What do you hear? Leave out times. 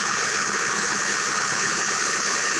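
Diesel engines of a mini excavator and a dump truck running steadily while the excavator digs and loads soil.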